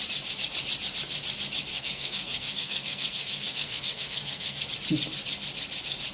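A man's palms rubbed briskly together, a steady rhythmic swish of skin on skin, several strokes a second. The hands are rubbed to warm them.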